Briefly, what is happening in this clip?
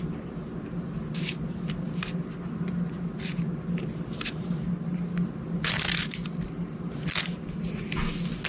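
Diamond-painting work: small scattered clicks and taps as resin drills are picked up with a drill pen and pressed onto the sticky canvas.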